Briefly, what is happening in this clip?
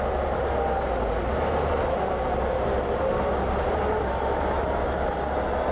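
Heavy diesel engines of a tipping dump truck and a crawler bulldozer running steadily, a dense low drone.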